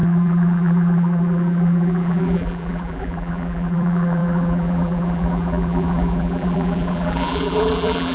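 Nissan Skyline R33's turbocharged straight-six, heard from inside the cabin, pulling under acceleration with its note rising. It eases off briefly about two and a half seconds in, then pulls again on a freshly installed performance clutch.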